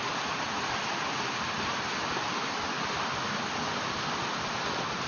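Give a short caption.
Small mountain waterfall splashing down over rocks: a steady rush of falling water, its sound mostly high and hissy with little low rumble.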